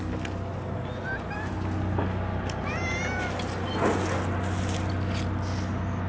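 Stray cat meowing: a couple of short chirping calls about a second in, then a longer meow about two and a half seconds in, over a steady low hum. A brief rustle about three and a half seconds in.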